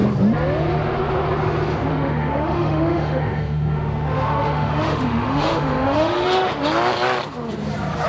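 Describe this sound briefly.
Drift cars sliding sideways: engines revved hard, their pitch climbing and dropping again and again as the throttle is worked, over the continuous squeal and hiss of spinning, smoking tyres.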